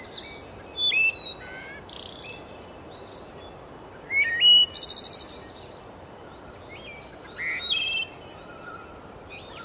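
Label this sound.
songbird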